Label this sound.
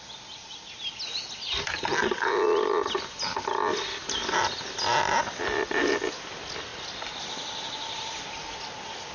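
animal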